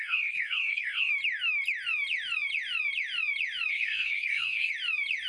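Anti-theft siren alarm padlock sounding its alarm: a loud, fast repeating siren, each note sweeping down in pitch, about four a second. It has been set off by tampering with the armed lock and keeps sounding for about 10 seconds after each disturbance.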